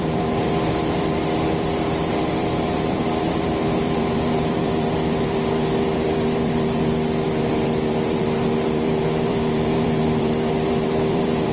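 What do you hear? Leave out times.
Thruster T600N microlight's engine and propeller running at a steady power setting in flight, with air rushing past the outside of the pod. The engine note holds level throughout, with no change in power.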